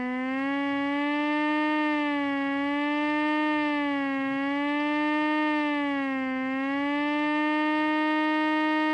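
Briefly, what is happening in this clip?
Small 3D-printed air raid siren, its rotor spun by a Noctua A12x25 120 mm PC fan, sounding like a really tiny siren.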